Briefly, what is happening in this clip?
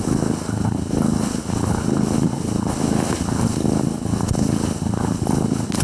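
Domestic cat purring steadily as it is stroked, a low continuous rumble, the sign of a content cat enjoying being petted. Faint rustling of the hand on fur and a few sharp clicks along the way.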